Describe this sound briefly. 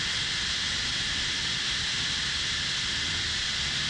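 3-inch cinewhoop drone's motors and propellers, heard through the GoPro mounted on it: a steady high-pitched whine over a rush of air, the pitch shifting only slightly as the throttle changes.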